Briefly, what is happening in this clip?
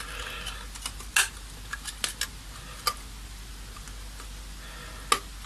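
Sharp, separate clicks and taps of small plastic and circuit-board parts being handled and fitted together while a Wi-Fi smart plug is reassembled. There are about five clear clicks spread out.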